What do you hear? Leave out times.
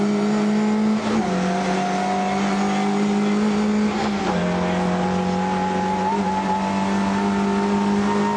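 Lada VFTS rally car engine heard from inside the cabin at full stage pace, revving up through the gears with quick drops at each shift.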